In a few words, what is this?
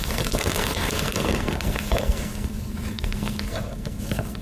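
wrapping paper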